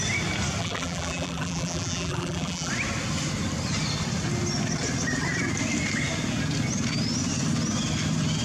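Baby monkey giving short, high squeaks every second or so, over a steady low rumble.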